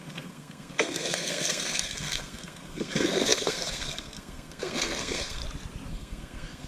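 Hooked northern snakehead thrashing at the surface of shallow creek water as it is reeled in: three bursts of splashing, the middle one the loudest.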